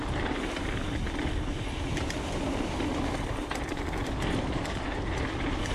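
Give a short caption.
A Specialized Stumpjumper full-suspension mountain bike ridden fast down a dirt trail, with wind buffeting an action camera's microphone. Tyre noise runs underneath, along with a constant clatter of small knocks and rattles from the bike over rough ground.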